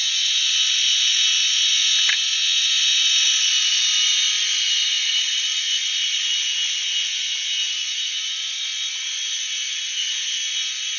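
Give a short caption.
Graupner Fun Chinook micro RC helicopter in flight: its small electric motors and twin rotors give a steady high-pitched whine.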